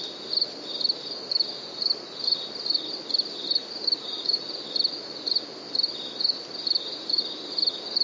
Helliwell Park, Hornby Island, British Columbia, Canada - Grasshoppers and other summer insects
Grasshoppers etc in the Helliwell meadow. Telinga stereo parabolic mic and Tascam DR680mkII recorder
BC, Canada, 9 August 2015